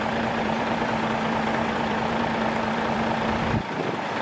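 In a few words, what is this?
truck engine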